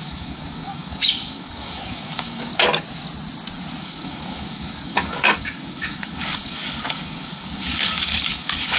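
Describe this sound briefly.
Small twig fire crackling in a flatpack firepit.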